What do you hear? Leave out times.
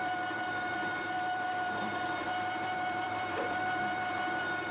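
Reese 1-ton 12-volt electric ball-mount winch running steadily under load, its motor whining at an unchanging pitch as it reels in cable and pulls the full weight of a roughly 500-pound garden tractor up the ramps.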